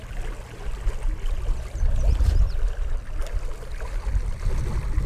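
A small trout stream running and rippling over shallow riffles, with a steady deep rumble underneath.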